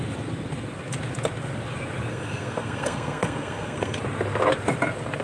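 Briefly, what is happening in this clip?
Scattered clicks and knocks of pliers and wires being handled during car-alarm wiring.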